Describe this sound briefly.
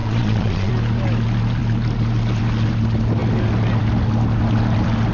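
Boat motor running steadily at low speed, a constant low hum with hiss from water and wind over it.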